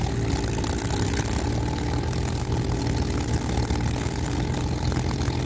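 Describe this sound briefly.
Two-seat Spitfire's Rolls-Royce Merlin V12 being started.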